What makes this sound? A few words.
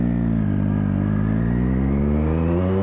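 motorcycle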